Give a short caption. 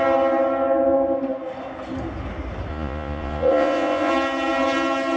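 Locomotive #2006's multi-chime air horn sounding for the grade crossing.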